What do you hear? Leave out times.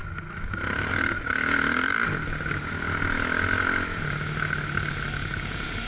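Dirt bike engine running while riding a dirt trail, heard from a camera mounted on the rider or bike.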